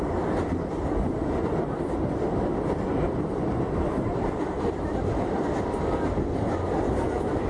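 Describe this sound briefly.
R68A subway car running at speed, heard from inside the car: a loud, steady rumble of wheels and running gear on the rails with faint scattered clicks.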